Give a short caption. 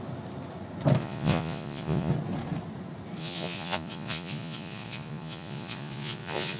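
2012 Chevy Malibu LT heard from inside the cabin while driving slowly at low revs: a steady low engine and road hum. Scattered light clicks run over it.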